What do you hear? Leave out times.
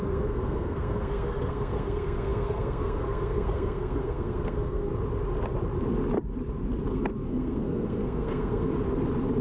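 Wind rushing over the microphone of a camera on a racing bicycle at speed, a steady low rumble of wind and road noise.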